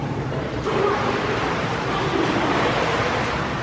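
Pool water splashing as children swim and doggy paddle, a steady splashing rush that grows fuller about a second in.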